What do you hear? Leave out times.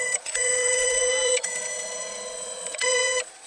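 Shapeoko Pro CNC router's stepper motors whining as the gantry is jogged, in several short moves that start and stop abruptly.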